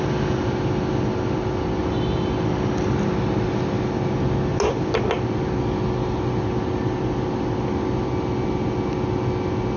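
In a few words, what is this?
hum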